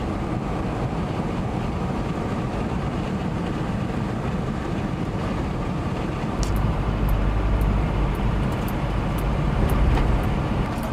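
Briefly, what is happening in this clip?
Toyota pickup on the road.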